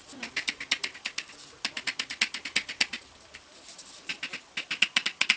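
Fingers rubbing and scratching the hard plastic shell of a Hatchimal toy egg in three bursts of quick strokes, about eight to ten a second, the rubbing that is meant to wake the toy.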